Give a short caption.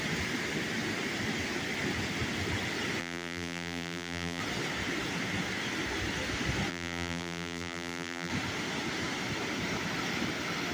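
Rioni River in flood after rain: swollen, muddy water rushing steadily over rocks, a constant even rush with no breaks.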